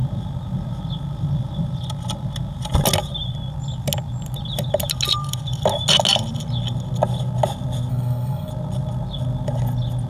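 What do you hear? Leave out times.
Great tit's claws and beak scratching and tapping on the bare wooden floor of a nest box: scattered sharp clicks and short scrapes, bunched into several flurries, over a steady low electrical hum.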